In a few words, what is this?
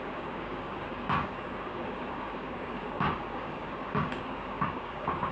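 ball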